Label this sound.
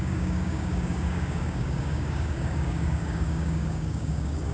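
rooster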